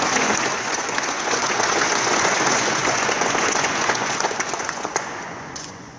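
Audience applauding, a dense patter of many hands clapping that fades away over the last two seconds.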